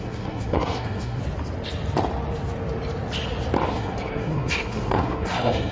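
Tennis rally on a hard court: a racket strikes the ball four times, about every one and a half seconds, the shots alternating between the two ends.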